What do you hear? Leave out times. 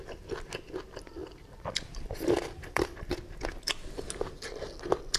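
Close-miked chewing and biting of crisp bamboo shoots: a steady run of crunching clicks, with louder crunches now and then.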